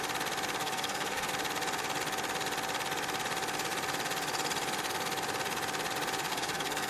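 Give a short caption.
A small machine running steadily: an even mechanical whirr with a constant hum that does not change through the whole stretch.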